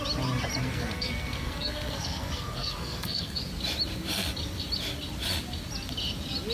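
Small birds chirping: many short, high, faint chirps repeating over a low background hum, with two brief noise bursts about four and five seconds in.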